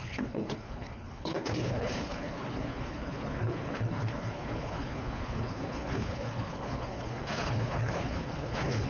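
Commercial dish-room noise: dishes and racks clattering, then a steady rush of dishwashing machinery that sets in about one and a half seconds in, with scattered knocks over it.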